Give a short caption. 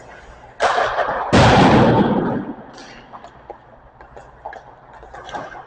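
Hockey pucks hitting the rink boards and glass.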